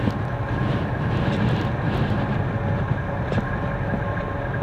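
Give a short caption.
Farm machinery running with a steady drone and a constant whine over it, with a few scattered metallic knocks and clanks.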